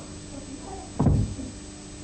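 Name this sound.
door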